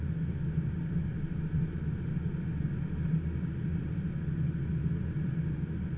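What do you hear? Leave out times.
Steady rush of airflow in the cockpit of an HK36 Dimona motorglider gliding with its engine shut down and propeller stopped; a low, even noise with no changes.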